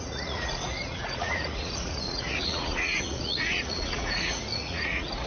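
Wild nature ambience: birds calling with whistled glides and chirps, and a run of about five raspy calls a little over half a second apart in the middle, over a steady background hiss.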